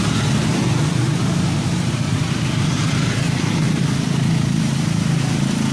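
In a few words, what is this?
motor vehicle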